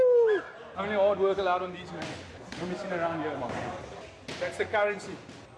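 A man's loud, high, drawn-out shout that falls away at the end. Voices and a few sharp smacks of gloved punches landing on focus mitts follow.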